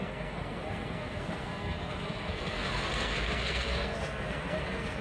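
EMD GP9 diesel locomotive running and rolling slowly along the track, a steady low engine rumble with wheel and rail noise, growing louder as it nears and loudest about three to four seconds in.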